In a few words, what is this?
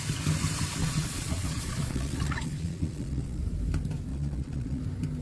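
pouring liquid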